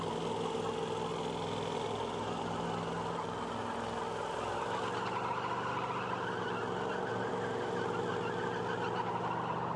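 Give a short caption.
Pickup truck engines held at high revs, straining under load in a tug-of-war pull, their pitch wavering up and down, with tyres spinning in loose dirt.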